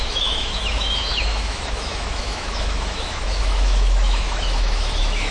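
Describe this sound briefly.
Small birds chirping in short, scattered high calls over a steady outdoor hiss.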